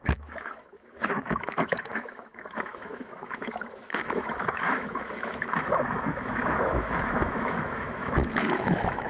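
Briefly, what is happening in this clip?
Sea water splashing and rushing against an action camera's waterproof case in the surf, muffled, with frequent knocks of water and spray on the case.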